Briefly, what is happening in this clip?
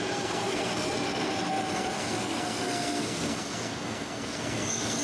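JR 205-series electric train running into a station and braking to a stop. Its running whine slides down in pitch as it slows, with short high wheel and brake squeals, the last ones just before it halts.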